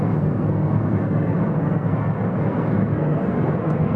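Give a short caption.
A massed formation of some twenty WWII propeller-driven warbirds flying over together, their piston engines blending into one loud, continuous drone.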